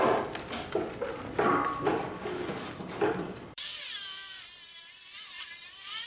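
Irregular clatter and knocks of tools and metal being handled, then about four seconds in a DeWalt abrasive chop saw starts cutting steel box section, a shrill, high grinding whine whose pitch wavers as the disc bites into the steel.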